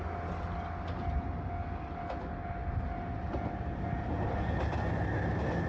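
JR Shikoku 2700 series diesel limited express train approaching and passing over a level crossing: a low engine rumble that grows louder from about five seconds in, with wheels clicking over the rail joints as it goes by. A level crossing alarm rings steadily under it.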